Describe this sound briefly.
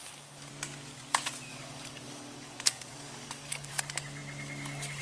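Sharp clicks and ticks of tie wire being wrapped and twisted around a steel star picket and barbed wire.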